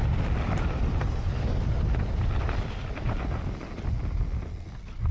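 Wind buffeting the microphone of a camera on a moving mountain bike, over the rumble of tyres rolling on a dirt trail. It dies down over the last couple of seconds as the bike slows on a short climb, with a brief knock near the end.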